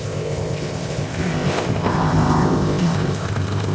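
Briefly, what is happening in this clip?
Several V8 demolition derby car engines running and revving together, their pitch rising and falling as the cars accelerate and back off.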